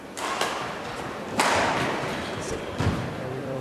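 Badminton rally in a large sports hall: rackets striking the shuttlecock, one hard hit about one and a half seconds in, and players' feet thumping on the court.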